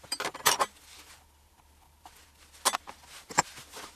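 A steel square and plywood boards being handled on a wooden workbench: a cluster of metallic clatter and scraping about half a second in, then two sharp knocks about three seconds in.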